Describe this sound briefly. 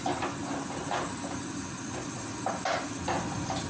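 Oil heating in a frying pan on a gas burner at high flame: a steady hiss with a handful of scattered sharp pops and clicks.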